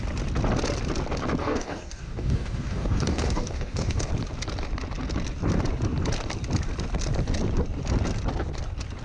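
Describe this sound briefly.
Wind buffeting the camera microphone as a Commencal Meta V4 mountain bike descends a forest dirt trail, with the tyres running on dirt and frequent clatter and knocks from the bike over roots and ruts.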